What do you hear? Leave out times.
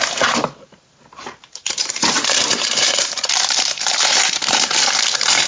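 Trading cards being handled and set down with small clicks and taps.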